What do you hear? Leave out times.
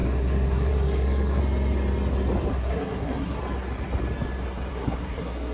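Kubota RTV 900 utility vehicle's three-cylinder diesel engine running under load as it is driven over rough ground, heard from the driver's seat.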